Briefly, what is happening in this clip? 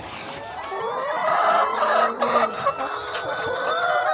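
A flock of brown laying hens clucking and calling over one another in a poultry house.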